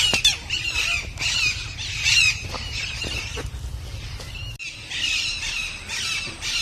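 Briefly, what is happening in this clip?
Parrots squawking.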